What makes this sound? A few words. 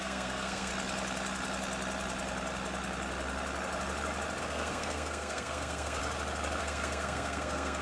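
bulldozer engine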